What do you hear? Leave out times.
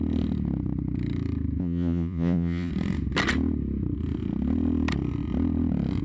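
Single-cylinder off-road engine running hard, its pitch rising and falling again and again as the throttle is worked over rough ground. Sharp knocks and scrapes come throughout, from brush and the rough trail against the machine.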